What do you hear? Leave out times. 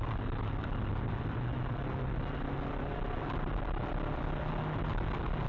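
Car engine droning steadily under load as the car climbs, with its pitch drifting slightly, mixed with dense road and tyre noise. Heard loud from inside the cabin through a dashcam's microphone.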